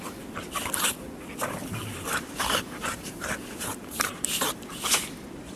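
Two dogs play-wrestling in snow: a string of short, irregular huffs and scuffles, several a second.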